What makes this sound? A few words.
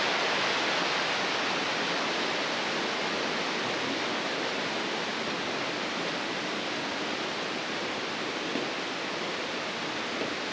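waterfall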